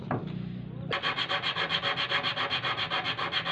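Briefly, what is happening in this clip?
A steady low hum with two short knocks.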